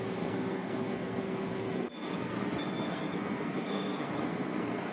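Steady hum and rush of a ship's bridge: ventilation and machinery noise. It drops out briefly about two seconds in, and afterwards a faint high tone comes and goes.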